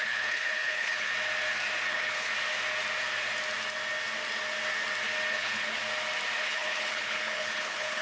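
HO scale model container train running by: a steady mechanical whir with a constant high whine from the model locomotives and the cars rolling on the track.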